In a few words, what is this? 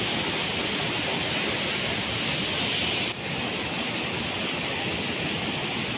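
waterfall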